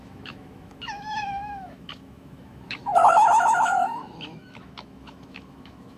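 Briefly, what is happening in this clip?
Red fox calling.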